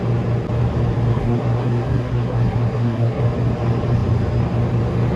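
6,000 kcal/h Metalcalor industrial water chiller running under a test heat load: a steady low hum over an even rushing noise.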